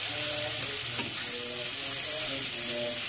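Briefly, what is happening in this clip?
Stir-fry sizzling in a wok as a metal spatula stirs and scrapes tiwul (cassava rice) and water spinach through the hot oil, a steady hiss with light scraping.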